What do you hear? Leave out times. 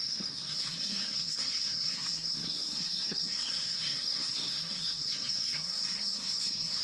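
Insects droning steadily in a high, even tone.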